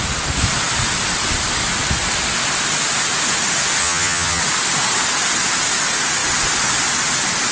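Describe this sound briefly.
Waterfall pouring into its pool.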